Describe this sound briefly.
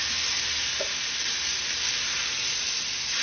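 Cubes of raw pork sizzling steadily as they sear in a hot cast-iron skillet.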